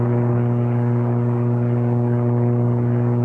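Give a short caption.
Steady low electrical hum with a row of even overtones, unchanging throughout, on the broadcast commentary audio feed.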